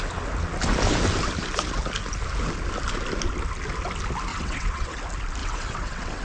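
Shallow creek water running over a gravel riffle, a steady rushing hiss, with wind rumbling on the microphone.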